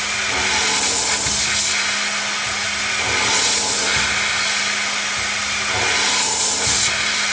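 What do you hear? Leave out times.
Tormach CNC lathe single-point threading a steel part with a custom form tool: a steady spraying hiss and a low spindle hum.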